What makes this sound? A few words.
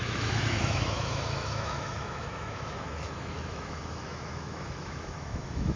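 vehicle horn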